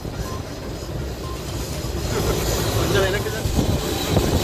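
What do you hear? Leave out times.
Outdoor crowd noise.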